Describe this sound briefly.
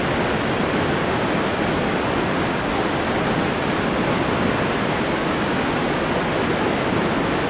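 Snoqualmie Falls rushing: the steady, unbroken roar of a large waterfall.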